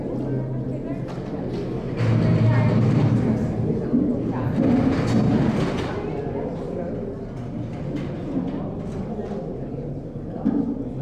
Museum Boijmans van Beuningen, Rotterdam, Nederland - Museum Restaurant
General atmosphere in the museums restaurant.
Zoom H2 recorder internal mics.